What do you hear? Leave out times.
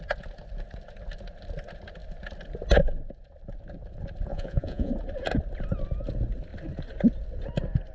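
Water sloshing and gurgling around a swimmer in the sea, with scattered clicks and knocks and a steady hum underneath.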